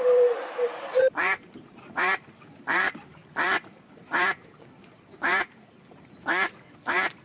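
A duck quacking nine times in a steady series of short quacks, starting about a second in after a different steady, pulsing animal call cuts off.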